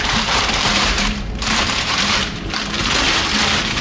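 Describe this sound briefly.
Plastic bag crinkling in irregular surges as a car stereo head unit is handled and unwrapped from it.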